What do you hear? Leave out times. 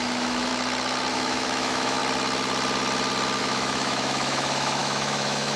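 Cummins 4BT four-cylinder turbodiesel running steadily.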